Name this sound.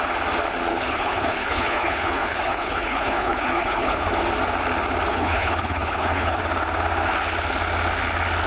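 helicopter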